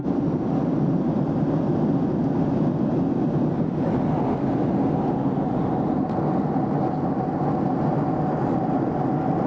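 Steady cabin noise of an airliner in flight: a dense, even rush of engine and airflow noise, with a faint steady hum joining about halfway through.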